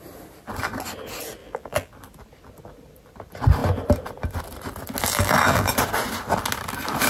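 Ketchup squeeze bottle squirting onto a bockwurst in a bread roll, then the roll's crisp crust crackling and crunching as a hand presses the top down over the sausage.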